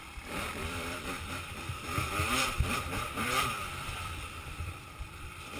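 Dirt bike engine revving, its pitch rising and falling several times as the throttle is worked, over a steady rush of wind and knocks from rough ground.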